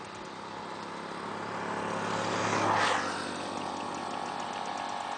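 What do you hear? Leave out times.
Landmaster two-wheel tractor's single-cylinder diesel engine running steadily under load while ploughing.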